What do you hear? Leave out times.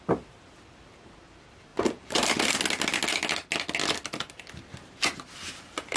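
Tarot cards being handled and tapped together on a cloth-covered table, with scattered clicks.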